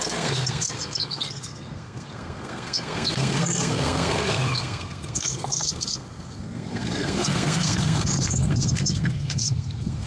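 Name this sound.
traffic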